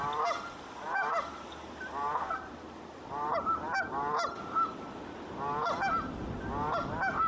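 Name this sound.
goose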